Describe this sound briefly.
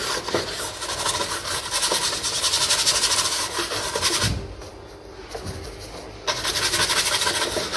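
Paintbrush scrubbing oil paint onto a stretched canvas in quick, vigorous strokes.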